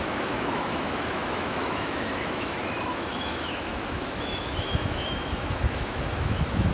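Insects droning steadily at a high pitch, with a few short high chirps scattered through and bursts of low rumble in the last couple of seconds.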